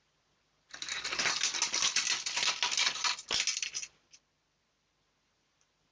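Metal rat snap trap rattling and clinking on a concrete floor as a caught rat thrashes and pulls itself free: a dense run of metallic clicks and scrapes for about three seconds, ending in a sharp clack.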